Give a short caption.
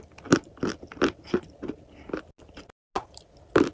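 Close-miked crunching and chewing of a brittle white chalk-like block.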